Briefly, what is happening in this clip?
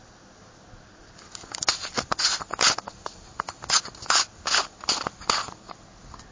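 Fingers handling a small mobile-phone part close to the microphone.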